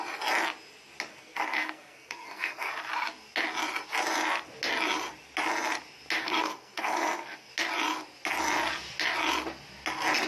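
A metal spoon scraping round a small metal kadhai as it stirs thin besan-and-milk porridge. The strokes come in an even rhythm, about three every two seconds, with a sharp click of spoon on pan now and then.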